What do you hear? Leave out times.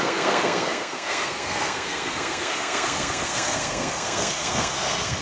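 Airbus A320-214 jet engines running as the airliner passes, a whine gliding slowly down in pitch over a steady jet roar.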